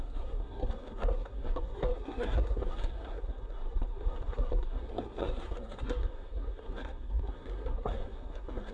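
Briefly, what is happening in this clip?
Tyres crunching and rattling over a rough dirt track as the vehicle coasts with its engine off, with many irregular knocks and a low wind rumble on the microphone.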